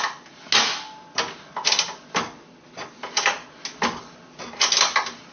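Top-plate height-adjustment slider on a SilverCrest SKGE 2000 C3 contact grill being moved through its five positions, giving a string of sharp clicks at irregular intervals.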